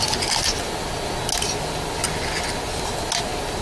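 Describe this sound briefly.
Small sharp clicks now and then as a metal Walz Coronet B pocket light meter is handled. Its hinged front cover is opened.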